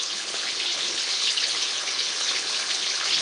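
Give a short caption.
Marinated chicken leg pieces frying in hot oil in a wide metal pan, just put in: a steady sizzling hiss with many small crackling pops.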